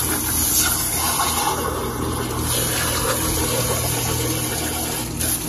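Water spraying from a garden hose's pistol-grip nozzle onto a whole plucked chicken carcass, rinsing it down after evisceration; a steady hiss of spray with a brief break near the end.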